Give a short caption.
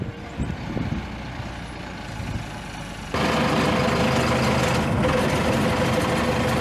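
Diesel engine of a vacuum truck running, heard across several cut-together clips: a steady low engine note that changes abruptly at each cut.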